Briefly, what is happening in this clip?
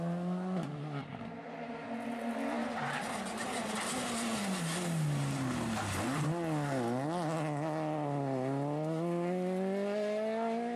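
Rally cars driven flat out on a stage, one after another, engines revving hard. The pitch climbs and drops sharply many times as the drivers shift up and down through the gears.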